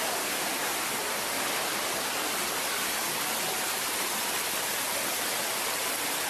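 Indoor man-made stream tumbling over rocks: a steady, even rush of flowing water.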